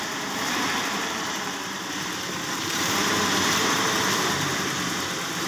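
Carbureted car gasoline engine with contact-point ignition idling steadily, just tuned up after long storage with new spark plugs, points and condenser and a cleaned, overhauled carburetor.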